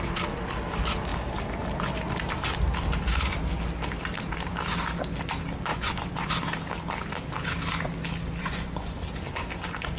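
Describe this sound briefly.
Cockapoo biting small pieces off an apple core and chewing them: faint, irregular crunches of crisp apple flesh.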